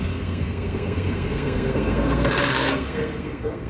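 Road traffic from a busy multi-lane street below, a steady low rumble of passing cars, with one louder vehicle sweeping past about two and a half seconds in.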